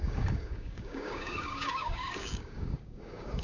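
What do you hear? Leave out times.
A spinning reel being cranked as a big blue catfish is reeled in to the bank, with water splashing in several noisy spells as the fish nears the surface.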